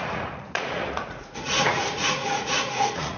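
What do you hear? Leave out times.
Firewood being cut by hand in an echoing stone room.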